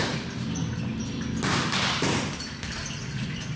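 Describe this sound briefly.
Boxing gloves smacking a double-end bag, which snaps back on its cords.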